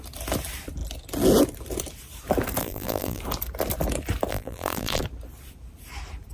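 Hands handling and setting down small leather pouches and wallets, with soft rustling and light clicks of their metal hardware, and one sharper click about five seconds in.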